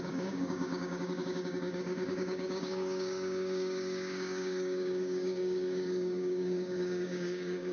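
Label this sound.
tractor engine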